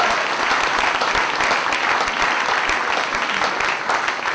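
A large audience applauding, steady dense clapping.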